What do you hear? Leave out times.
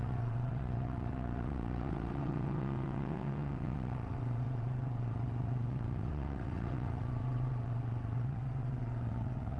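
Chainsaw running steadily under load while ripping a log into boards on a chainsaw mill.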